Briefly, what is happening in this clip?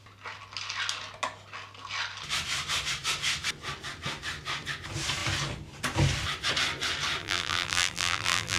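Silicone bath mitt scrubbing a dog's wet, short coat in quick, repeated rubbing strokes.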